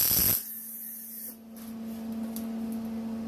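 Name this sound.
MIG welder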